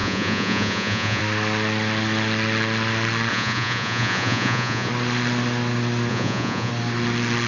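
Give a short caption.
Pilatus PC-6 Porter's engine and propeller running at taxi power, a steady droning hum.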